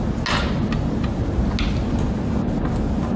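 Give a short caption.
Small metal clicks from handling a mesh watch-cleaning parts basket at the bench.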